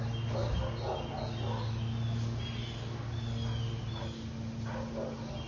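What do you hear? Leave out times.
Dogs barking and yipping in the background, with short high bird chirps over a steady low hum.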